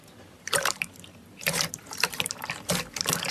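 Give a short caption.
Hands squishing and pressing clear slime, making many wet clicks, pops and sticky crackles.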